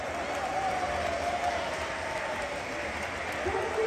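Audience in a large hall applauding, with a voice calling out in a long, wavering cry over the clapping.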